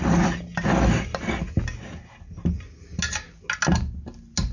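Hex key and locking pliers clinking and scraping on the metal of an Arctic Cat reverse-cam secondary clutch as its bolts are tightened by hand. Rough scraping in the first second or so, then several sharp metallic clicks from about three to four and a half seconds in.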